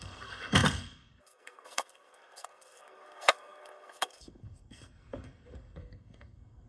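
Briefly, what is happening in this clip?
Cabinet assembly: a cordless drill driving screws in short runs, small metal clips clinking, and plywood panels knocking and scraping as they are fitted together.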